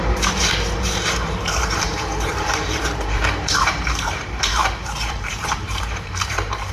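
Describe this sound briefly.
Thin ice being chewed.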